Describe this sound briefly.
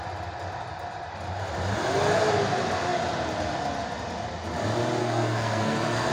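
Wartburg Tourist's three-cylinder two-stroke engine running as the car moves off slowly.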